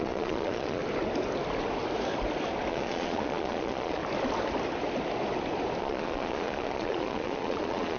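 Shallow creek water rushing steadily over rocks, an even, unbroken wash of water.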